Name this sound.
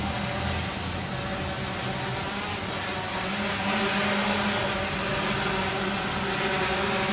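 quadcopter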